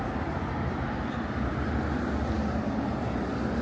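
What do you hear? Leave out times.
Traffic on a city boulevard: a steady wash of road noise.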